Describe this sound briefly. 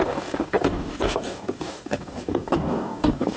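Black plastic interior trim panel of a Jeep Wrangler JL being pressed and snapped back onto its clips by hand: a run of irregular clicks and knocks.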